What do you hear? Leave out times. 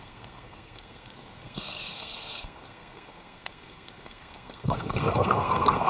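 Scuba diver breathing through a regulator underwater: short high hisses of inhalation through the regulator alternate with bursts of bubbling as exhaled air vents. There are about four exhalations, with slow pauses between breaths.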